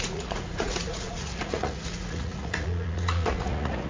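Cellophane shrink wrap crackling as it is peeled off a cardboard trading-card box, then the box's lid flap being pulled open: a run of crinkles and sharp little clicks over a steady low hum.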